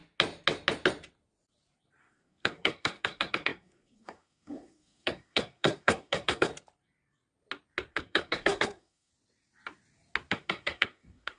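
Flat wood-carving chisel being tapped into the wood in five bursts of rapid sharp knocks, several strikes to each burst with short pauses between.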